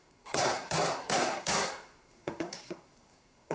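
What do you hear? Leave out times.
Hammer striking the steel punch of a disc cutter to punch a washer out of sheet metal.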